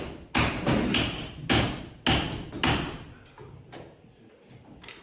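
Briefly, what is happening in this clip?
Mallet blows striking a wooden bending jig while a steamed Douglas fir board is clamped into the form.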